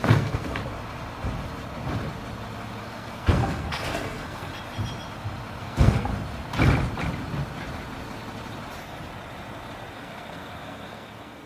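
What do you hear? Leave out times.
Mack garbage truck running and working: steady engine noise with a few short high squeals.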